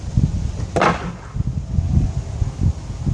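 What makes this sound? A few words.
obstacle bars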